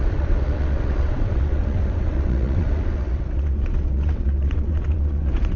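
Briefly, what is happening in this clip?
A vehicle driving on a rough unsealed dirt road.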